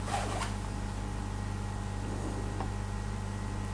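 A knitted leaf being handled against a glass gives a faint rustle about half a second in, then a single sharp click near the end, over a low steady hum.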